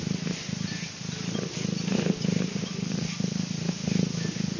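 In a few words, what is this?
cat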